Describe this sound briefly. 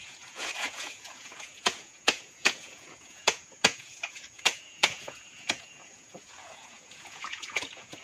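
Machete blade chopping and scraping into a banana plant's fibrous stump and muddy roots: a series of irregular sharp strikes with rustling and scraping between them.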